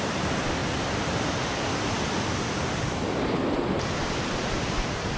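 Kali River water rushing past in a steady, even roar of flowing water.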